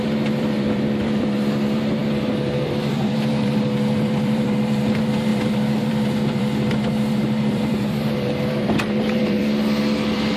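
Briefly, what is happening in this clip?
Outboard motor running steadily at cruising speed as the boat planes across choppy water, under a constant rush of wind and water.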